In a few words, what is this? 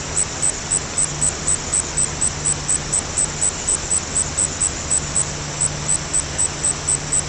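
insect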